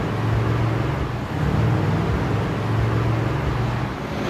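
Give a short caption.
City street traffic: motor vehicle engines running and passing, a steady rumble.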